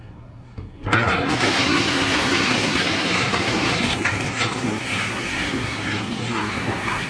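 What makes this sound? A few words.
shower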